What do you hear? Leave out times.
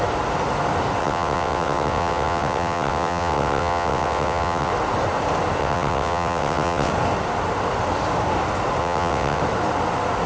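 Running sound heard inside the car of a renewed, resistance-controlled Keisei 3500-series electric train moving at a steady speed. There is a constant rumble of wheels on rail.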